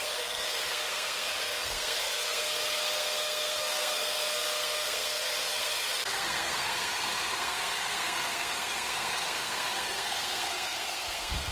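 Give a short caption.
Two 12 V fans blowing through a water-cooling radiator, the hot-side heat exchanger of a Peltier air conditioner, running steadily: an even rush of air with a faint hum of blade tones.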